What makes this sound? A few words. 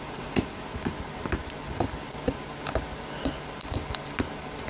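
slime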